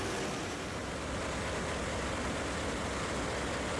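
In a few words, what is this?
locomotive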